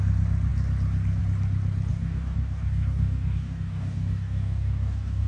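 Canal narrowboat's diesel engine running steadily at low speed with a low, even chugging, growing slightly fainter over the first few seconds as the boat pulls away.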